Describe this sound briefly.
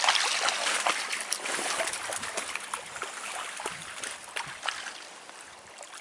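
A dog wading and splashing in shallow lake water at the shore, mixed with footsteps crunching on gravel and driftwood.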